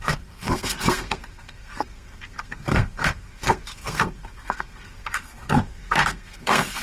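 Corner-rounder punch on a Stampin' Up! envelope punch board being pressed through designer paper at each corner in turn, giving sharp clicks, often in quick pairs, every few seconds. Paper rustles as it is turned and slid against the board between presses.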